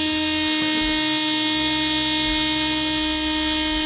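Dremel rotary tool with a felt polishing disc running steadily at constant speed, an even motor whine.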